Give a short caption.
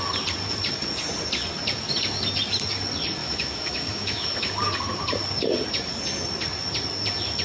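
Forest insect chorus: a steady high-pitched insect trill with fine rapid clicking.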